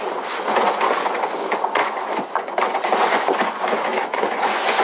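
Knocks, bumps and rustling as a person squeezes his body into an empty upright refrigerator, over a steady loud hiss.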